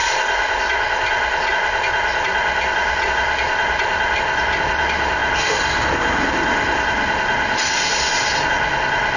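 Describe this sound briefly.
A 1/14 Tamiya Scania R620 RC truck's sound unit playing a simulated V8 engine idling steadily through its small speaker. Three short air-brake hisses break in.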